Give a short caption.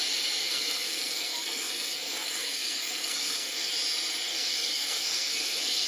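Steady, high-pitched insect chorus, a continuous shimmering hiss.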